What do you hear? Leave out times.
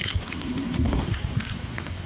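Male purring wolf spider (Gladicosa gulosa) courting, drumming its palps on dry leaves so the leaves buzz.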